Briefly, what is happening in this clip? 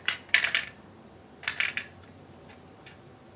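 Clicks and clatter of a dismantled graphics card's parts, its plastic fan shroud and finned metal heatsink, being handled and set down on a hard tile floor. The sounds come in three short bunches of clicks.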